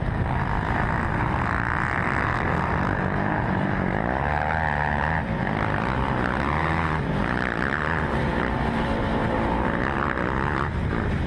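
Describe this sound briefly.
Polaris Sportsman 570 utility quad's single-cylinder engine running hard under racing load, its pitch rising and falling with the throttle.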